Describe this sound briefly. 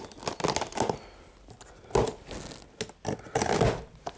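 A large cardboard shipping box being opened: packing tape tearing and cardboard crackling and scraping in short bursts.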